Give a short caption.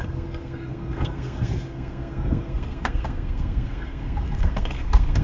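Isuzu truck's diesel engine idling steadily under short metallic clicks and knocks as a snatch strap is fitted to the rear recovery hitch.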